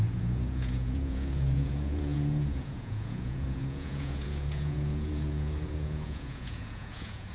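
A dog chewing a cooked pork trotter on concrete, with a few sharp crunches of bone, over a loud low drone that rises and falls in pitch in two long swells.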